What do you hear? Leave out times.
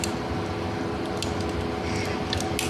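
A handful of scattered light plastic clicks as the parts and joints of an assembled RX-93 ν Gundam plastic model are handled and posed.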